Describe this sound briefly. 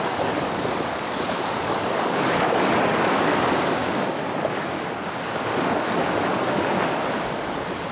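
Ocean surf breaking on a shore, the wash of the waves swelling and easing in slow surges.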